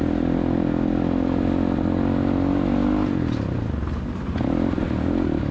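Dirt bike engine running steadily under way, heard from the rider's seat. About three seconds in, the throttle eases and the engine note drops. It dips briefly, then picks up again.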